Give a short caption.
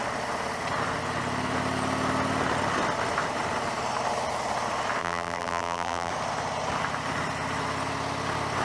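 Cruiser motorcycle engine running at a steady cruise while riding, with wind and road noise over the microphone. The engine note rises gently a couple of times.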